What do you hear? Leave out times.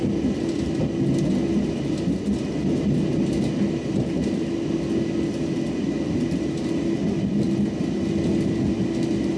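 Inside a moving electric commuter train: steady rumble of wheels on the rails with a constant hum from the electric drive.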